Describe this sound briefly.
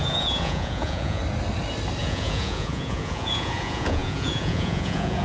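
Steady rumble of road traffic and vehicle engines.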